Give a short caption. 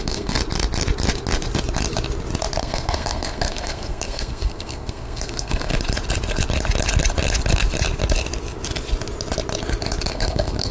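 Fingernails scratching and tapping quickly on a small, hard, black handheld object held right up to the microphone. The strokes come in fast runs broken by a few short pauses.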